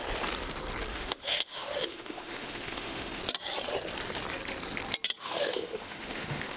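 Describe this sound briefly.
Chicken feet frying in a spiced masala in a large metal pan as they are stirred, with a steady sizzle and the spatula scraping and knocking against the pan. The sound breaks off briefly several times.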